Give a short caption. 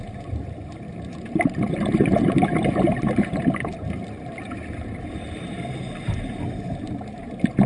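Scuba regulator heard underwater.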